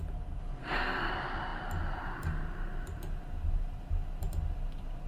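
Scattered faint clicks of a computer mouse working through software menus, with one long exhaled sigh starting about half a second in.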